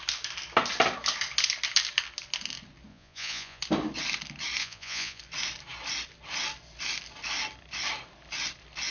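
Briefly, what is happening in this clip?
An aerosol spray-paint can being shaken, its mixing ball rattling inside.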